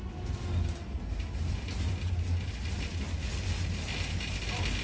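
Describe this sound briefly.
Cabin sound of a MUV tram running on its rails.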